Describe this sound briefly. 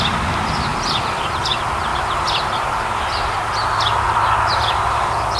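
Outdoor ambience.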